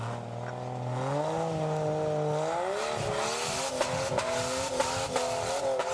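Off-road rock buggy's engine revving up in two steps as it climbs a steep rock face, then held at high revs with the wheels spinning and throwing dirt, and sharp knocks from rocks and the chassis.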